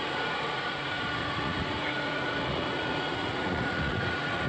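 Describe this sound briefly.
Electrolux Trilobite robot vacuum cleaner running over rough concrete: a steady motor hum and whine with a fixed high tone, from a robot that truly vacuums with suction rather than only sweeping.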